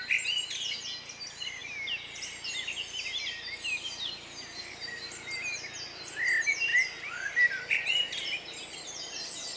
Badegasse, Bad Berka, Deutschland - Beneath the Park Floor
*Stereophony AB (length 365mm)
Varied bird vocalizations, drones of cars and aircraft.
Recording and monitoring gear: Zoom F4 Field Recorder, RODE M5 MP, AKG K 240 MkII / DT 1990 PRO.
Landkreis Weimarer Land, Thüringen, Deutschland, 9 May